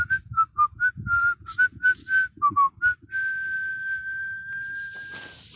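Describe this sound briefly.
Someone whistling a quick run of about a dozen short notes.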